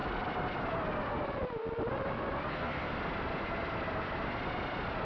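Brushless motors and propellers of a Shendrones Krieger mini race quad whining in flight over a rush of wind noise, heard from the quad's onboard camera. The pitch wavers with the throttle, drops sharply just under two seconds in, then rises again.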